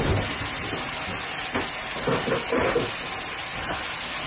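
Steady hiss of food cooking on the hob, with a few short knocks and clatters of kitchen containers or a cupboard being handled, the loudest a little after halfway.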